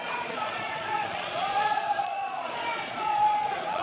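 Large crowd's voices shouting and calling over one another, loud and continuous.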